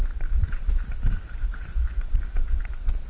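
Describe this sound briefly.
Low rumble and thumping of wind and running footfalls on a body-worn camera's microphone.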